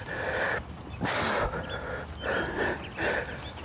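A man breathing hard, with heavy panting breaths, straining to drag a heavy log splitter by hand up a slight grade over soft ground.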